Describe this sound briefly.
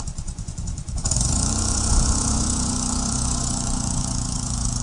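Linhai ATV engine idling steadily with an even putter.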